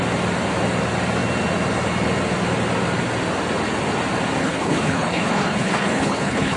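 Steady din of a ship's engine room: running machinery giving a constant low hum under a broad rushing noise.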